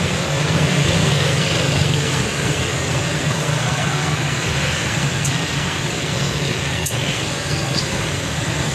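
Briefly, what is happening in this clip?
Steady low drone of background noise.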